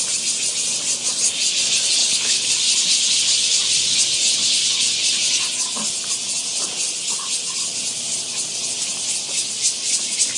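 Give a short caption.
Insect chorus.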